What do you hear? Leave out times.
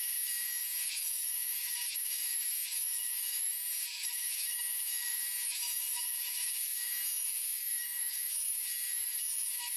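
Makita compact trim router running and cutting a bow-tie inlay recess into a wooden board. The loud whine starts abruptly.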